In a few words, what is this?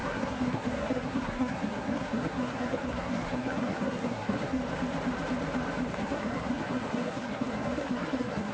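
diesel locomotive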